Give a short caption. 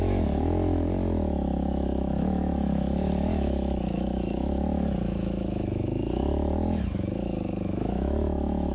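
KTM enduro motorcycle engine running as the bike is ridden over a rough dirt trail, its revs rising and falling with the throttle.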